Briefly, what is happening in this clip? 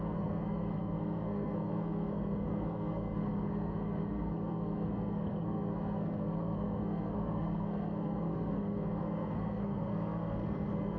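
A racing powerboat's engine runs at steady high revs, heard from on board the boat. The pitch holds even throughout, over a constant rush of wind and water.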